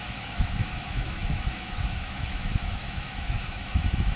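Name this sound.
handling noise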